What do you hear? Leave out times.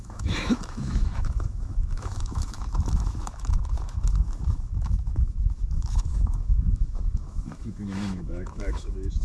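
Footsteps crunching on snow and ice, with scattered sharp knocks and scrapes, over a low rumble of wind on the microphone.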